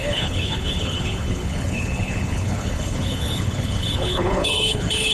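Busy street traffic with a steady engine rumble, two short vehicle horn toots near the end, and voices in the background.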